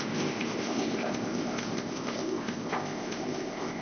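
Raw rice sizzling in hot oil in a frying pan as it is toasted golden for red rice, a steady crackle of many small pops, while it is stirred.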